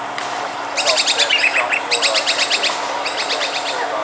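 A bird calling in three bursts of rapid repeated notes, the first starting about a second in.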